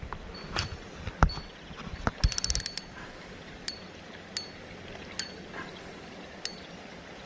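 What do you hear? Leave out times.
Intermittent clicks, ticks and short rattles of fishing tackle being handled close by, a spinning reel among it, in scattered clusters with quieter gaps between.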